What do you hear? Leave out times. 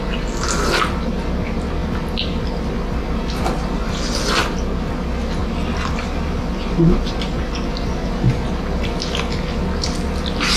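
Close-up eating sounds: chewing and wet lip-smacking.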